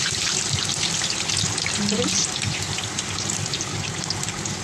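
Poori deep-frying in hot oil: a faint, steady sizzle made up of many small crackling pops.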